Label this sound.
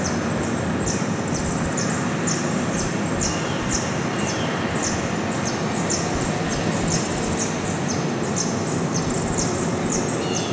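rain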